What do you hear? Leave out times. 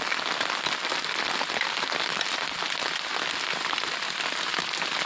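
Steady rain falling.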